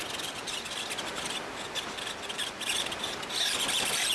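Tiny servos in a WLtoys Cessna 182 RC foam plane whirring with a high buzz as the gyroscope drives the control surfaces to correct the plane's attitude while it is tilted by hand. The whirring is faint at first and grows louder about three and a half seconds in.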